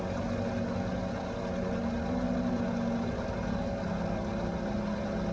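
Benchtop milling machine running steadily as its 10 mm end mill makes a cut in a small metal part clamped on a rotary table.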